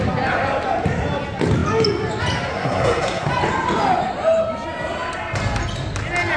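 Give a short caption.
A basketball bouncing on a hardwood gym floor, with players and spectators talking and calling out throughout.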